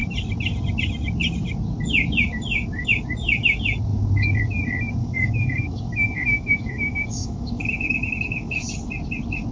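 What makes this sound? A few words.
songbird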